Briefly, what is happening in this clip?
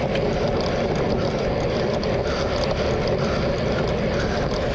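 A motor vehicle's engine running with steady wind and road noise.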